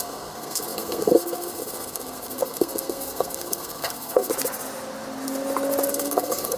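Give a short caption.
Paintbrush scrubbing wood stain onto plywood, a soft scratchy swishing with scattered taps and clicks.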